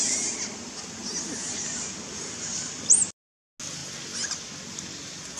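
Long-tailed macaques screaming: a loud high-pitched scream at the start, a sharp squeal about two and a half seconds in, then a few shorter squeals near the end, broken by a brief dropout to silence.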